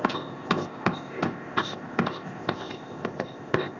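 Steel chipping hammer knocking slag off a freshly laid stick weld on steel plate, sharp metal knocks at about two to three a second.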